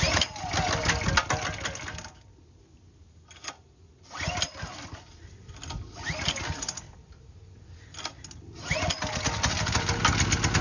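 3400-watt inverter generator being pull-started after its carburetor was cleaned: several pulls on the recoil starter in short bursts, then the engine catches about eight and a half seconds in and keeps running evenly.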